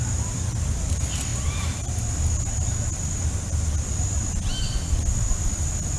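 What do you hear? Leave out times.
Steady high-pitched insect trill.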